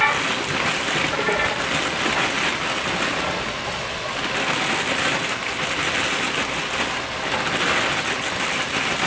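Steady sizzle and crackle of fresh green beans hitting hot canola oil in an aluminium sauté pan as they are tipped in and spread out.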